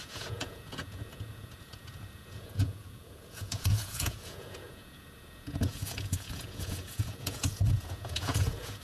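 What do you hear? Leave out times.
Small screwdriver and loose metal screws clicking and tapping against a laptop's plastic case and motherboard as screws are taken out and set down. The light clicks and knocks come irregularly, with a handful of sharper ones.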